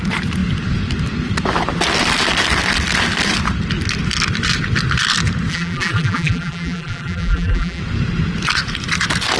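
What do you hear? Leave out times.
Crinkling and rustling of plastic-wrapped first-aid supplies and a canvas pouch being handled, in several bursts with quiet gaps between, and a couple of sharp taps.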